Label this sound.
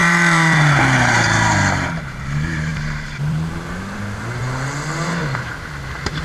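ute engine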